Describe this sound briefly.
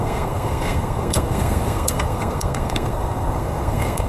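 Scattered sharp metallic clicks of a hand wrench knocking against the bolts and aluminium housing of a Johnson 9.5 HP outboard's lower unit.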